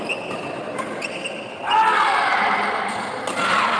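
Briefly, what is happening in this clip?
Badminton doubles rally in a sports hall: rackets hitting the shuttlecock and shoes squeaking on the court, the sound echoing.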